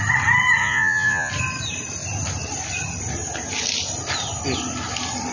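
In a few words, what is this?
rooster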